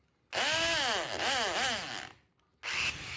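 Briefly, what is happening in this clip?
Restored AEG electric drill running in five short bursts as its trigger is squeezed and released, the motor's whine rising and falling in pitch, while the bit bores into a wooden board. The third burst is the longest.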